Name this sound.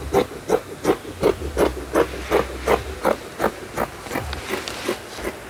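scissors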